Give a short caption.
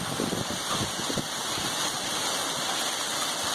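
A hailstorm with heavy rain, hail and rain pelting a lawn, road and pavement. It is a steady hiss dense with many small ticks of hailstones landing.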